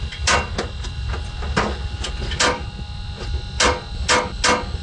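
Propane heater's push-button igniter clicking as someone tries to light it: about six sharp single clicks at uneven intervals, several close together near the end.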